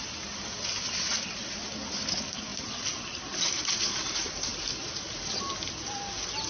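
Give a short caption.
Dry leaf litter crackling and rustling as macaques move over it: scattered sharp clicks.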